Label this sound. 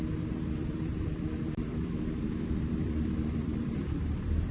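truck engine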